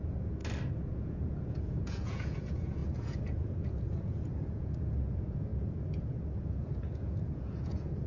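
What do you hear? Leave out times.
Handling noise from hand-soldering a circuit board: scattered small clicks and rubbing of the board and soldering iron over a steady low rumble.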